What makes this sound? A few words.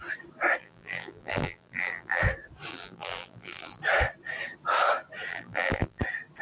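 breathing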